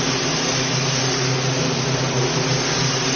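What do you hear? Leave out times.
Gravity-feed air spray gun hissing steadily as it sprays paint onto a car door.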